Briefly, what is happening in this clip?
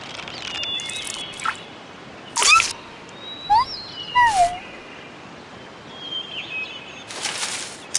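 Birds chirping in short rising and falling calls over a faint outdoor background, with a few brief rustling bursts.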